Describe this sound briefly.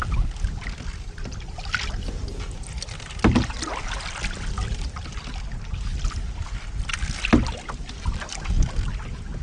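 Canoe paddling: a wooden single-blade paddle dipping and pulling through lake water in repeated strokes, a few of them louder. A steady low rumble of wind on the microphone runs underneath.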